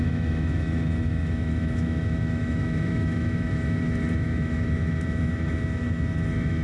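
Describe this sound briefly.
Steady engine drone heard inside a jet airliner's cabin during the climb after takeoff: a low rumble of engine and air noise with several steady whining tones over it.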